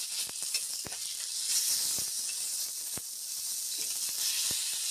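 Masala-coated fish shallow-frying in oil on an iron tawa: a steady sizzle with scattered pops and crackles of spitting oil.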